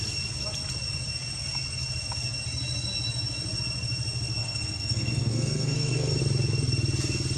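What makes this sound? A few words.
engine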